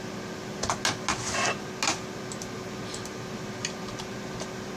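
A short run of keystrokes on a computer keyboard about a second in, followed by a couple of lone clicks, over a steady hum.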